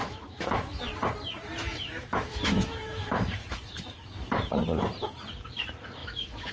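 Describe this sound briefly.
Chickens clucking.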